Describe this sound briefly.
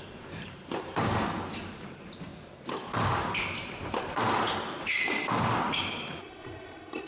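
Squash rally.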